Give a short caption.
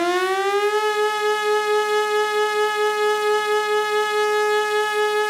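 Pintsch Bamag E57 pneumatic high-performance siren sounding one blast of the fire alarm signal.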